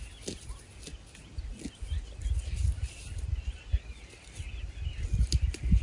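A sheep cropping grass close by: faint, scattered tearing and snipping clicks, with birds chirping faintly and a soft low rumble.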